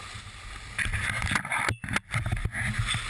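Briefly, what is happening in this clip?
Wind rushing over an action camera's microphone during a fast ride down a groomed ski slope, with the scrape of board edges on packed snow.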